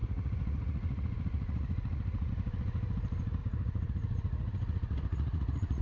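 Adventure motorcycle engine running steadily under way, a low even pulsing of its firing strokes.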